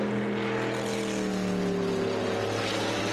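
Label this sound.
race car engine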